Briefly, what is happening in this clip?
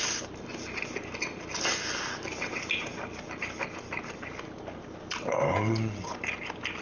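Close-miked eating of kimchi jjigae and rice from a spoon.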